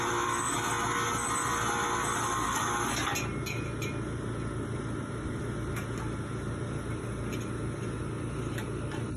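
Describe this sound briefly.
The electric winch motor of a DIY ladder hoist runs steadily as it moves the shingle-loaded platform.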